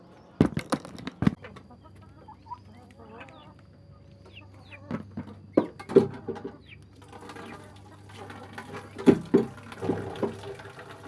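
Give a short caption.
Chickens clucking and a few sharp knocks.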